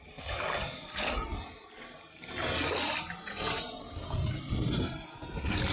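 Sonalika tractor running as it drives through a flooded paddy field, its wheels churning and splashing the water. The sound rises and falls in loudness in uneven surges.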